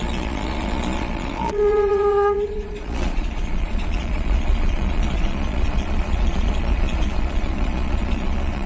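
Mercedes-Benz 1417 truck's diesel engine idling steadily, heard from inside the cab. About one and a half seconds in, a single horn blast sounds for just over a second; it is the loudest sound.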